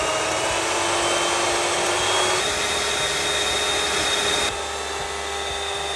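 Electric hand mixer (Softry) running at high speed, its beaters whipping egg whites to finish a meringue: a steady motor whine that winds down near the end as it is switched off.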